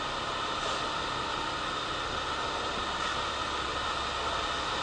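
Steady mechanical hum over an even hiss, unchanging throughout.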